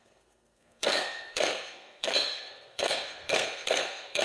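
Pistol shots fired in quick succession: seven shots starting about a second in, roughly half a second apart, each with a short ringing echo.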